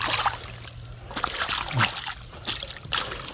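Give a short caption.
Water splashing and sloshing in irregular bursts as a hooked smallmouth bass is netted in shallow creek water, the fish thrashing in a rubber-mesh landing net.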